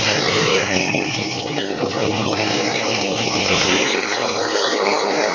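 A pack of racing karts with small single-cylinder four-stroke clone engines running at speed around a dirt oval, their engines blending into one continuous sound.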